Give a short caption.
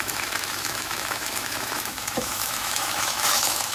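Kimchi pancake batter frying in oil in a nonstick pan.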